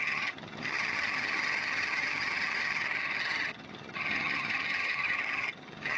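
A recording of a boat's inboard diesel engine running, played back through a phone's speaker, as it sounded before a hydrogen carbon-cleaning treatment, while still fouled with carbon. The sound breaks off briefly three times.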